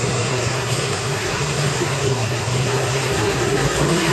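Steady, loud street din with a low machine hum underneath and no distinct events.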